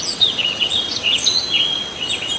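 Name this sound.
bird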